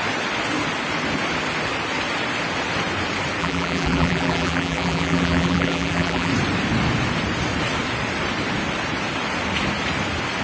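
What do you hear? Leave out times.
Steady heavy rain falling on gravel and puddled ground.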